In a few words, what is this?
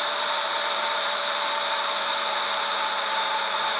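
angle grinder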